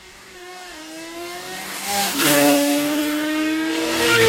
Jacksons Ln, Scarborough, UK - Gold Cup 2020 ...
Gold Cup 2020 ... 2 & 4 strokes Qualifying ... dpas bag MixPre3 ... Monument Out ...